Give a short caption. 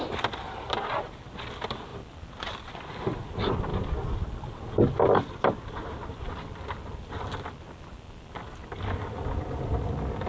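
A monofilament gillnet being hauled by hand into a small boat: irregular rustling and scraping of net and gloves against the hull.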